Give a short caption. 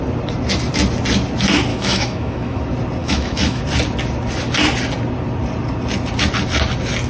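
Kitchen knife slicing an onion: irregular soft cuts, with four louder knocks as the blade strikes through.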